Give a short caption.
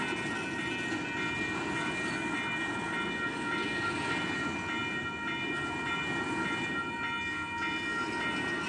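Double-stack intermodal container freight cars rolling steadily past, wheels rumbling on the rails, with a steady high ringing tone running over the rumble.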